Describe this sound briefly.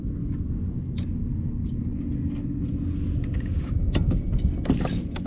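A steady low motor hum, with a few sharp clicks and knocks scattered through it.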